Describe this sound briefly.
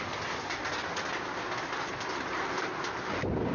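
Hailstorm: hailstones pelting down in a dense patter of sharp clicks.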